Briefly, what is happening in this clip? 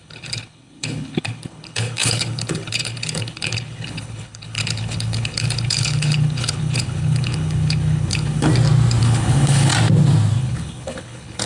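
Hard plastic action-camera mount parts being handled and fitted onto a helmet chin mount: scattered clicks, knocks and rattles.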